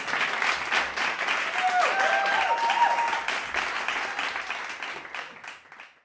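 A few people clapping by hand in a car cabin, with a voice or two calling out about one and a half to two and a half seconds in; the clapping dies away near the end.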